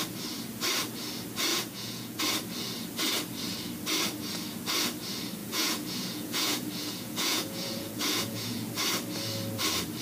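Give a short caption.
A person doing a quick out-breath exercise.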